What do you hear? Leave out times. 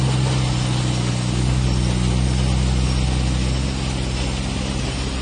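Caterpillar 336D II hydraulic excavator running while it digs and swings loads of mud, its diesel engine making a steady low sound.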